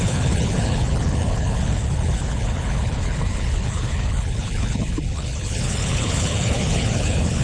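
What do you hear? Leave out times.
Surf washing up a sandy beach, a steady low rumble with three swells of hiss as waves run in.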